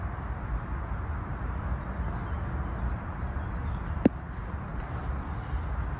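Steady low outdoor background rumble with a few faint, short, high bird chirps, and a single sharp click about four seconds in.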